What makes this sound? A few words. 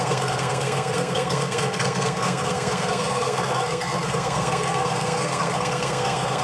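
motorcycle engine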